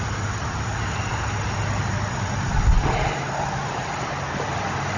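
Steady low drone of a distant engine, with a short low rumble about halfway through.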